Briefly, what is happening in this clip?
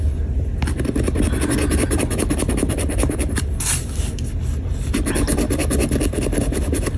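A coin scratching the coating off a scratch-off lottery ticket in rapid back-and-forth strokes, with a few louder scrapes among them.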